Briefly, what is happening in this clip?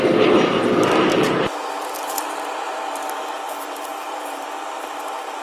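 Scissors snipping through folded paper, with crisp clicks and paper rustling in the first part.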